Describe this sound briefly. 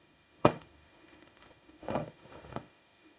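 Handling noise from a painted mini-nuke replica: scattered sharp clicks and knocks as its parts are turned and it is moved about on the wooden workbench.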